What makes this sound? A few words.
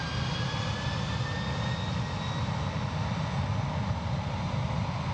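jet engine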